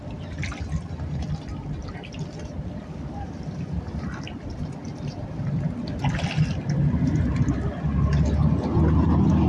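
Shallow water lapping and splashing close to the shore, with a few small sharp splashes, growing louder over the last few seconds.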